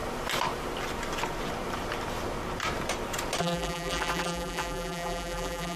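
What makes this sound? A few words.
hand tool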